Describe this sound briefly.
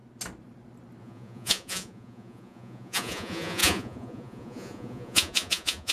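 Sears Best Corrector electric typewriter, a Brother-made type-bar machine from about 1978, being typed on: runs of quick key and type-bar strikes with short pauses between words.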